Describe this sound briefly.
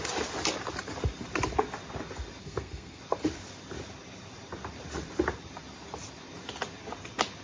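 Kittens scampering and wrestling on and around a cardboard scratcher ramp.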